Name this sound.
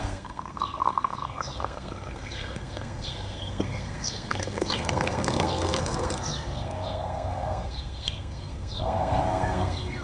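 bird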